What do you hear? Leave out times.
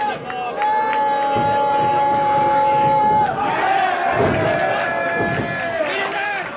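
Wrestling crowd.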